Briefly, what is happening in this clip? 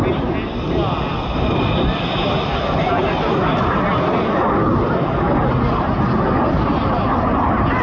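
Jet noise from an F-22 Raptor's twin afterburning turbofans as it flies overhead. The sound is loud and continuous.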